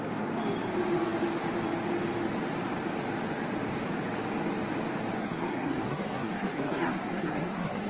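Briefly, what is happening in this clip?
JR Yamanote Line electric commuter train braking to a stop at the platform.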